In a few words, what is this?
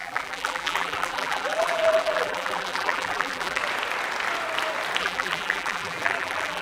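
audience applause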